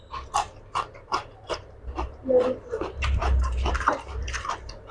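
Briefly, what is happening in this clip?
Close-up eating sounds.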